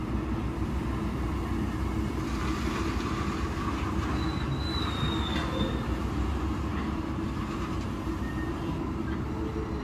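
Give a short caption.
CAT 7495 electric rope shovel digging and loading a haul truck: a steady heavy machinery drone with a constant hum.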